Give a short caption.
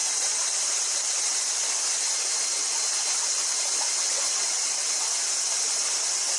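Cicadas singing in a steady, high-pitched chorus over the trickle of a small stream, with a thin pulsing insect trill that comes and goes several times.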